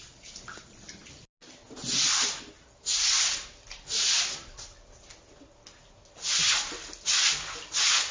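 Broom scrubbing a wet concrete floor: repeated swishing strokes starting about a second in, roughly one a second and coming quicker near the end.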